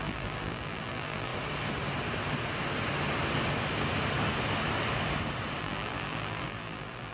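Jet aircraft engine noise on an airport ramp: a steady, rushing hum that fades out over the last few seconds.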